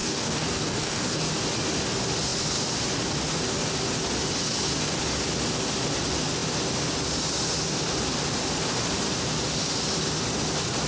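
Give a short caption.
Steady, loud roar of a hall of giant stationary gas engines running, an even dense noise with a faint steady hum under it.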